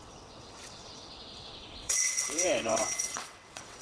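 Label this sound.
disc golf basket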